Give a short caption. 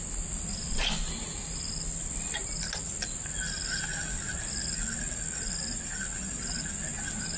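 Insects shrilling in steady high-pitched tones.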